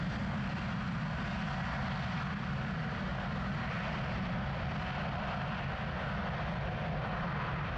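Boeing 777-300ER's GE90-115B turbofan engines running as the jet rolls along the runway: a loud, steady jet rumble and rush that holds an even level throughout.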